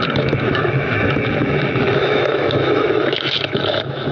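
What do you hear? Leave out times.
Mountain bike riding a rough dirt singletrack: a steady rumble of knobbly tyres on the trail, with frequent knocks and rattles from the bike over bumps.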